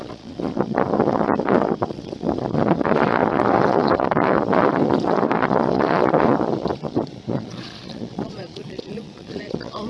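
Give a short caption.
Sea water surging and washing over the shore at low tide, with wind on the microphone.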